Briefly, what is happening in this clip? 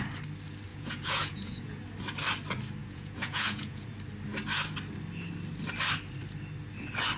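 Kitchen knife slicing raw beef tripe on a wooden cutting board.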